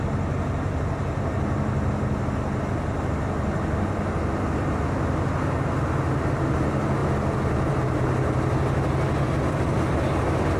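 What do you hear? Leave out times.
State Railway of Thailand diesel-electric locomotive idling at the platform.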